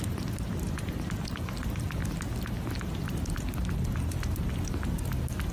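A kitten suckling milk from a feeding syringe: faint, quick clicks and smacks of its mouth at the syringe tip, a few a second and irregular.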